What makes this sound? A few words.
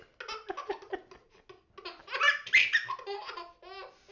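baby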